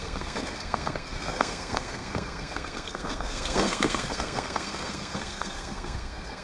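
Dry undergrowth rustling and crackling with many small snaps, with a louder rustle about four seconds in.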